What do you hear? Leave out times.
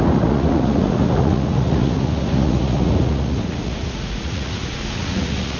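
Heavy rain pouring down.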